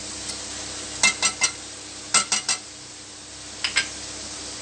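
Thin beef slices sizzling steadily in oil in an aluminium karahi, with a metal slotted spoon clinking against the pan in quick groups: three clinks, then three more, then two near the end.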